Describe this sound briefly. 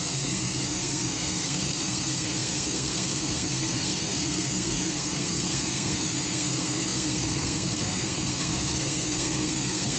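Chicken pieces sizzling as they brown in a stainless steel frying pan, stirred now and then with a wooden spatula. A steady low hum runs underneath.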